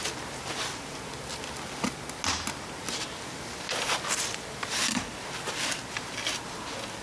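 A steel garden spade cutting into lawn turf and soil, with scattered scraping and crunching strokes and a sharp knock about two seconds in.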